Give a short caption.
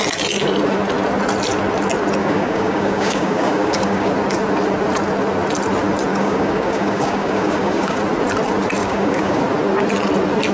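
Eating sounds: crisp fuchka (pani puri) shells filled with sour tamarind water crunching and squishing as they are bitten and chewed.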